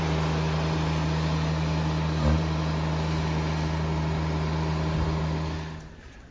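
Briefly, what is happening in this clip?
Mini skid steer's engine running steadily at an even pitch.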